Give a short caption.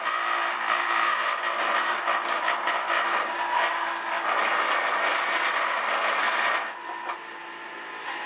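Electric juicer motor running continuously while spinach is pressed down the feed chute.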